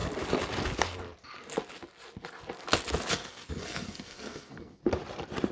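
Plastic shrink wrap being slit and peeled off a cardboard game box: dense crinkling at first, then sparser crackle with a few sharp ticks.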